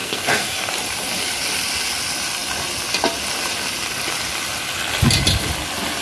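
Potato wedges and tomatoes in spiced oil sizzling in a large metal kadai, while a metal spatula stirs and scrapes them and clacks against the pan a few times. The heaviest knock comes about five seconds in.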